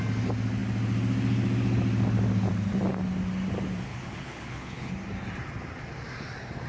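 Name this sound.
diesel locomotive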